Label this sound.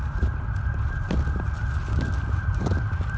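dirt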